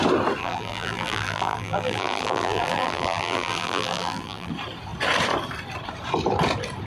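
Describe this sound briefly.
Indistinct voices of people talking, with scattered knocks and a low rumble underneath.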